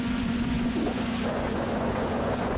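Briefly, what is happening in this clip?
Quadcopter motors and propellers buzzing steadily in flight, heard from the drone's own onboard camera, with a dense rush of propeller wash over the microphone. The buzz swells and falls a few times as the throttle changes.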